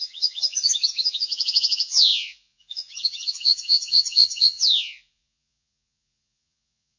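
European goldfinch singing two quick phrases of short, high, rapidly repeated notes, each ending in a falling sweep, with a brief pause between them.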